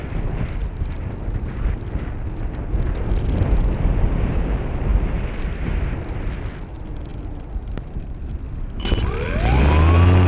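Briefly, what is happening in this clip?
Radio-control airplane's motor and propeller heard from on board.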